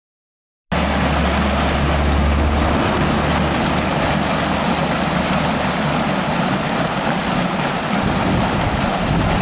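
Water rushing and splashing down a stepped concrete channel, a heavy flow of mountain runoff after a typhoon. It starts abruptly about a second in and cuts off just before the end, with a low rumble underneath for the first two seconds.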